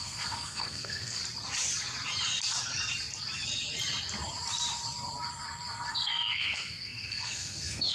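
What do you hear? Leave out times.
Outdoor natural ambience.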